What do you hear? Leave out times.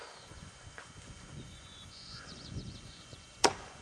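Axe chopping into a standing log from a springboard.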